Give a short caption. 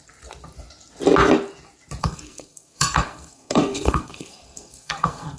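A clear plastic spoon tossing a bean and vegetable salad in a ceramic dish, scraping and knocking against the dish in about six short, irregular strokes.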